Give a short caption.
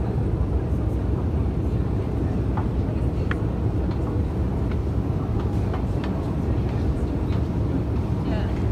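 Underground station escalator running.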